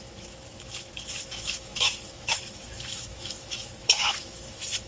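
A fork stirring a wet batter of grated pumpkin and shredded chicken in a wooden bowl: soft, irregular squelching, with a few sharp clicks of the fork against the bowl, the loudest about four seconds in.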